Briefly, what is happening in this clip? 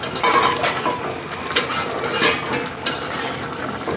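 Metal spatula stirring a thick curry in a metal karahi, scraping and clinking against the pan several times.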